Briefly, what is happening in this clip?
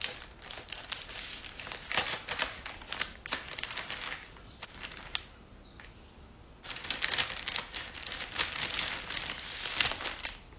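Baking parchment crinkling and rustling in irregular bursts as a sponge cake sheet is rolled up inside it by hand.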